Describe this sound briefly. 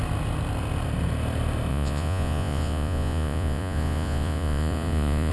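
Single-cylinder engine of a Honda ATC200S three-wheeler running at steady, fairly low revs.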